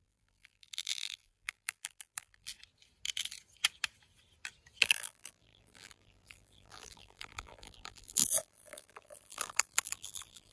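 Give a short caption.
Plastic toy food pieces handled and knocked together.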